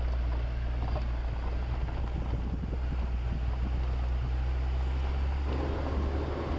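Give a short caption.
Motorhome driving on a rough dirt track, heard from inside the cab: a loud, steady deep engine and road rumble.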